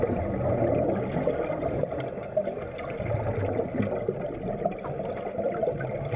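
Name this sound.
welding arc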